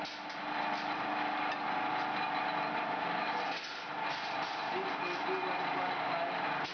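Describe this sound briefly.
Power-press cut-to-length machinery running with a steady, loud hum and hiss.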